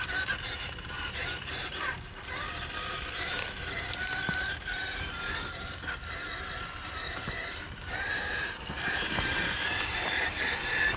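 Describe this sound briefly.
Traxxas TRX-4 RC crawler driving: the whine of its brushless motor and geartrain rises and falls with the throttle, with a few short knocks from the truck working over the terrain.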